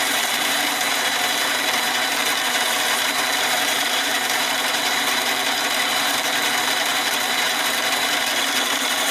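Harbor Freight mini lathe running steadily at low speed in low gear: an even motor-and-gear whine with several steady tones.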